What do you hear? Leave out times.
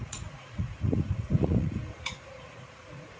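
Metal fork and spoon clinking and scraping on ceramic plates.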